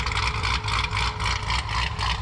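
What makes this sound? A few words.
car engine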